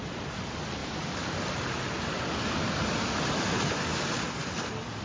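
Ocean waves washing onto the beach, a steady rush that swells slightly midway, with some wind on the microphone.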